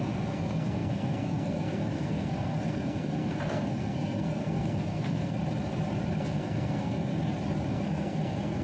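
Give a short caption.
Steady low machine hum at an even level, with a few faint clicks.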